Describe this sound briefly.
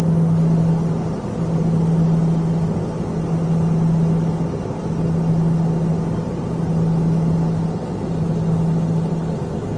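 Cabin drone of a Piper Cheyenne's twin turboprop engines and propellers in flight.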